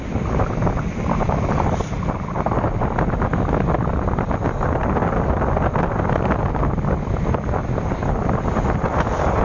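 Wind buffeting the microphone of a phone carried on a moving vehicle: a steady, low, fluttering rush.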